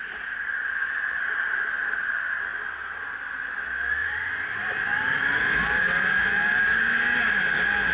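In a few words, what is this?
motorcycle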